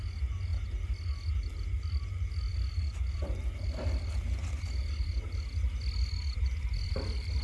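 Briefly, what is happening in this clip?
Night insects calling.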